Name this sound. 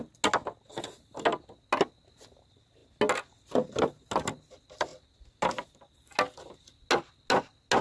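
chopping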